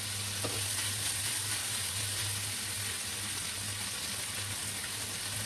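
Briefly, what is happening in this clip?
Bitter gourd and pork sizzling as they stir-fry in a wok, with a metal spatula scraping and clicking against the pan now and then.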